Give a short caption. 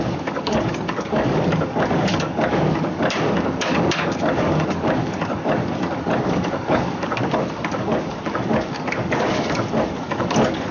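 Steady din of forging machinery: a die press working hot steel axe blanks, with a dense run of short metallic knocks over a continuous noise.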